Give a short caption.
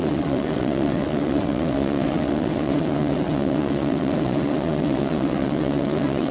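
Airliner cabin noise in the climb after takeoff: engine and airflow making a steady, even low rush with no change.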